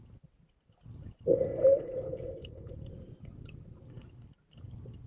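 Muffled underwater noise picked up by a camera below the surface, broken by a sudden loud sound about one and a half seconds in that holds a low hum and fades over a second or two.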